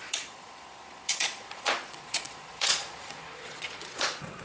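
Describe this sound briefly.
About half a dozen sharp, irregular metal clicks as an alligator clip is unclipped and handled on the lead of an electrolysis rust-removal bath, over a faint background.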